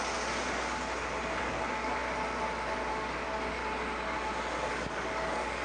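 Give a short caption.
Chairlift top-terminal machinery running steadily: a constant mechanical whine with two held tones over a rushing hum as the bull wheel turns and chairs pass.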